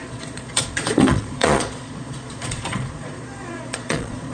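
Several light clicks and knocks at a glass-paned door, the loudest about one and a half seconds in.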